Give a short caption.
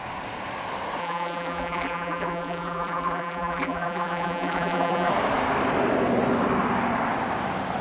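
A passing vehicle.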